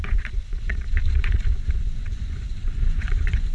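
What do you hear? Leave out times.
Electric mountain bike ridden along a singletrail: a steady low rumble of wind on the microphone and rolling tyres, with frequent knocks and rattles from the bike over rough ground.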